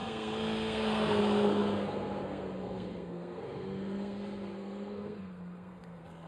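Car engine held at steady high revs while drifting on snow, with a rushing noise over it. Loudest about one and a half seconds in, then fading as the car moves off, the engine pitch dropping slightly near the end.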